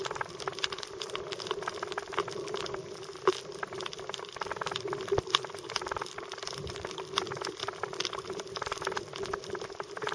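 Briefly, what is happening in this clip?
Underwater sound over a coral reef, recorded with the camera below the surface: a dense, constant crackle of small clicks over a steady low hum.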